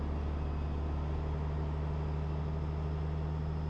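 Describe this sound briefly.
A large engine idling steadily: a constant deep hum with a faint high whine above it.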